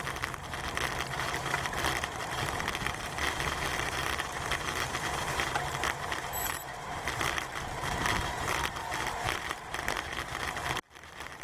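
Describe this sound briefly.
Rushing wind and road noise on a bike-mounted camera's microphone at racing speed, a steady loud rush with a deep rumble underneath.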